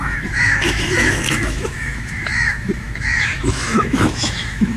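Crows cawing in a series of short, harsh calls, under a second apart.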